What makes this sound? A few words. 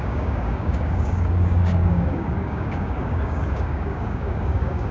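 vehicle engine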